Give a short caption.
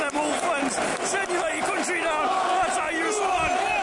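Football crowd in a packed stand singing and shouting after a home goal, many voices at once with nearby fans yelling over the mass of sound.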